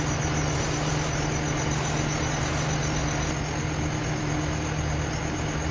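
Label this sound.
spray can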